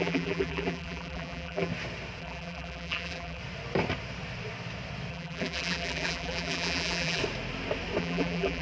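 Hands handling things on a counter: scattered knocks and clicks, then about six seconds in a stretch of paper rustling, followed by a run of small taps.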